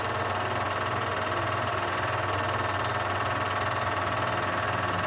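Film projector running: a steady mechanical whirr with a fast, even flutter.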